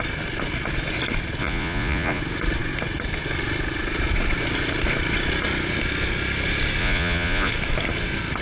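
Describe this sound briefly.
Dirt bike engine running at a steady pace while riding over a rough dirt track.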